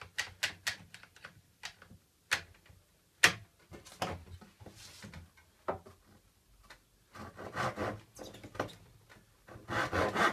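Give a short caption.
Scattered clicks, knocks and scraping as a square, pencil and quick clamps are handled on a wooden workbench and a pine board is clamped down.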